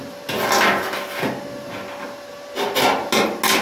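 Thin steel filler rod being handled and pressed into the cut gap of a car's steel front wing: a handful of short scrapes and clicks of metal on metal.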